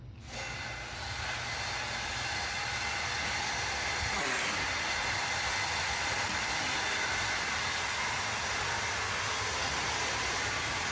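Steady, loud hissing noise that sets in about half a second in, with a brief loud burst falling in pitch about four and a half seconds in and a sharp click about two seconds later.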